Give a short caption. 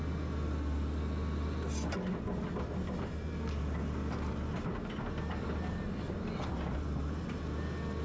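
Volvo EC220DL excavator's diesel engine running steadily under load as it works a rake through the soil, with scattered knocks and clanks.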